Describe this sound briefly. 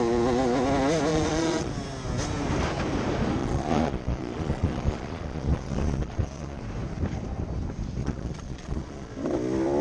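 Motocross bike's engine, heard from the rider's helmet, revving in repeated bursts. Its pitch climbs through the gears and drops back each time the throttle closes for a corner.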